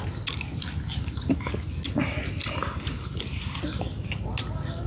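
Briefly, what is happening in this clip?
Crunchy bites and chewing of fresh, firm green Indian jujube (boroi) fruits: a string of short, sharp, irregular crunches.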